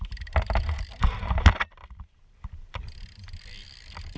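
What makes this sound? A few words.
fishing reel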